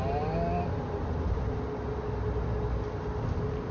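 Cabin noise of a moving kei car on an expressway: a steady low road and engine rumble with a constant hum. A brief rising whine comes in the first second.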